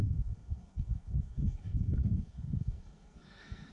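Gusts of wind buffeting the camera microphone, an uneven low rumble that dies away to a lull near the end.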